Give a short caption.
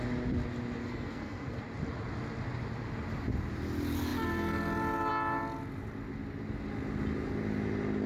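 Highway traffic, with trucks and cars passing and a steady engine drone.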